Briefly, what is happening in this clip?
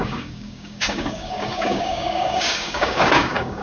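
Steam locomotive cab at a standstill with the throttle cracked.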